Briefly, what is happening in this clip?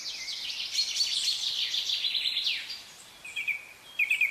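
Wild birds calling.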